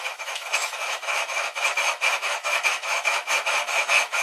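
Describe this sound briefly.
Line being pulled by hand off the free-spooling winch drum of an RC scale tractor: a fast, even rasping rhythm of the string running off the drum, with a steady high whine.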